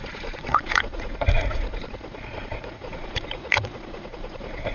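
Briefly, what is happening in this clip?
Handling noise from a waterproof camera underwater and at the surface: irregular sharp knocks and clicks with bursts of rushing water.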